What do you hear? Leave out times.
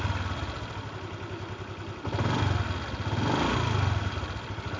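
Honda Vario 150 scooter's liquid-cooled single-cylinder engine idling.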